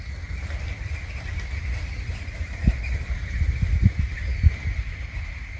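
A steady high-pitched insect drone, with wind rumbling on the microphone and a few low thumps, the loudest about three, four and nearly five seconds in.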